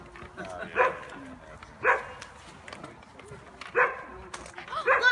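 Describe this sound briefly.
A dog barking.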